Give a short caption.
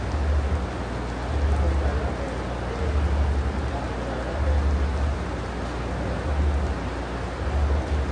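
Steady hiss of rain falling on a tent roof.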